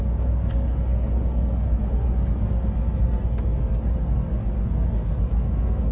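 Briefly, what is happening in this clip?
Steady low rumble of a semi truck heard from inside its cab while cruising at highway speed: engine drone with road and wind noise.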